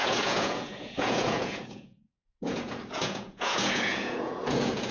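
Sheet-metal top panel of a White Westinghouse clothes dryer being lifted open and handled, giving a series of metal clunks and rattles, the sharpest about a second in and more a few seconds later.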